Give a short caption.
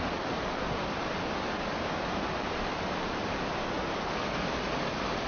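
Steady, even rush of a waterfall's falling water.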